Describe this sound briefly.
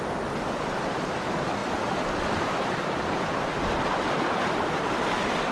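Rocky mountain stream rushing over a boulder riffle.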